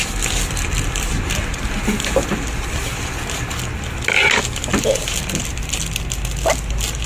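Plastic shipping pouch crinkling and crackling as it is cut open with scissors and handled, with a louder burst of crackling about four seconds in.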